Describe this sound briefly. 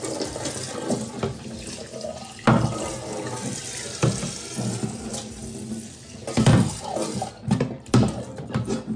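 Kitchen tap running into a stainless steel sink as goat meat is rinsed in a pot, the water splashing over the meat. About seven sharp knocks and clatters come through the running water as the pot and meat are handled.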